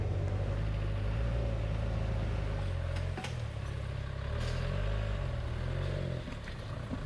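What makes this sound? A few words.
vehicle engine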